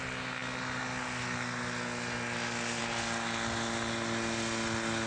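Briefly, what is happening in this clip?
Quicksilver MX ultralight's two-stroke engine and pusher propeller running.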